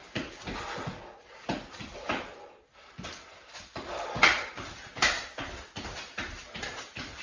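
Movement noises of a person exercising on the floor: irregular soft thumps and shuffles, with breathing between them. Two sharper knocks come about halfway through.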